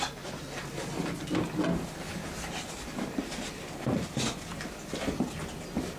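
Scattered soft rustles and taps, about half a dozen short ones, from a green tree monitor clambering over cork bark and plant leaves.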